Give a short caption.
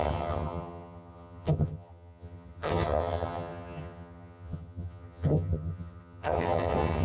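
Gunshots echoing in an indoor shooting range.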